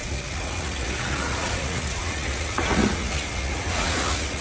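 Fishing boat's engine running steadily with an even low pulsing hum, with a single knock about three seconds in.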